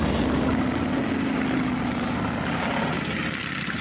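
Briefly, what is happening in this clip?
Small gasoline mini bike engines running without a break, their low pitch shifting as they rev.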